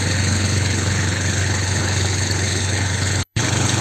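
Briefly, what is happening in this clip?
A small engine running steadily with a low, even hum.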